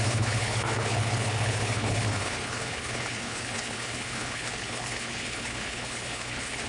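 Eggplant and tomato sauce sizzling in a frying pan, with a faint click or two from the spoon. A low steady hum, the loudest part, cuts off about two and a half seconds in.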